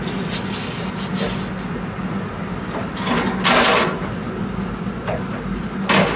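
Pit Boss pellet grill running hot with a steady low hum. A gloved hand rubs across the metal grates a few times, making short rasping scrapes: one around three to four seconds in and another near the end.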